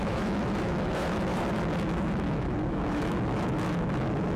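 Steady roar of a Thunderbirds F-16 Fighting Falcon's jet engine, loud enough to overload the microphone.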